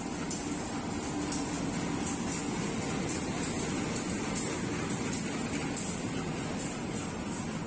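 Diesel-hauled passenger train pulling slowly into the station close by: the locomotive passes, then its carriages roll past with a steady rumble and regular wheel clicks about twice a second.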